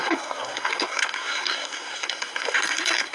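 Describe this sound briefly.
Underwater noise picked up through an action camera's waterproof housing.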